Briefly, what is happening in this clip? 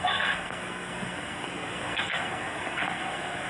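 Glasses and a bottle clinking and knocking as drinks are poured and mixed.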